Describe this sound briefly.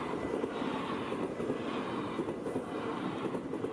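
An electric train passing on the rails.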